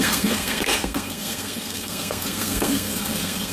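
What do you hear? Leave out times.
Cold tap water running onto boiled rice noodles in a plastic colander in a stainless steel sink, rinsing the starch off them.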